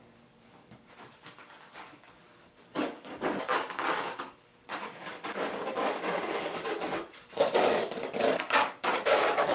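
A knife cutting through raw canvas along a wooden stretcher frame: long rough rasping strokes, several in a row, starting about two and a half seconds in after a few faint rustles.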